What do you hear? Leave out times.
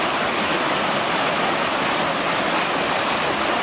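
Steady rush of churning wastewater from aerated sequencing batch reactor basins and a turbulent inflow chamber.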